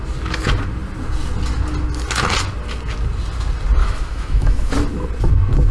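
Thin Bible pages being leafed through and turned by hand, in several separate rustling flips, the longest about two and a half seconds in.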